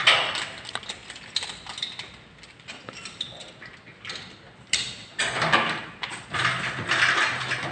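Intermittent scraping and clicking of tinting tools working and trimming window film on a wet glass pane.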